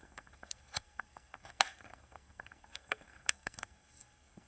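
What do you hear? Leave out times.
Albino boa constrictor swallowing a weaned rat.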